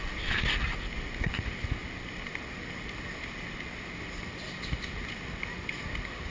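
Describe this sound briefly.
Handling noise from a moving action camera: irregular knocks and rubbing on the camera body over a low, rumbling wind-like noise.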